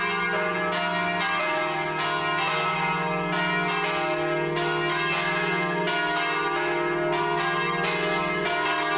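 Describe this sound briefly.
Three Paccard bronze church bells tuned E-flat, F and G, swinging and ringing all together in a full peal (plenum) calling to mass.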